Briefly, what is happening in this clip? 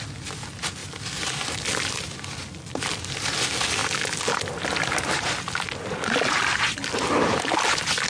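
Wet lumps of grainy red dirt crumbling and squishing in hands in a basin of muddy water. The sound comes as irregular gritty, sloshing bursts with a few sharp clicks.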